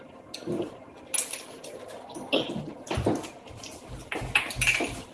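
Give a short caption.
Chopsticks clicking and scraping against ceramic bowls and plates while eating: many small, irregular clicks and knocks.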